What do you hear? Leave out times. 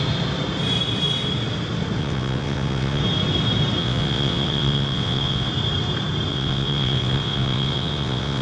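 Motor vehicle on the move, a steady engine and road-and-wind noise.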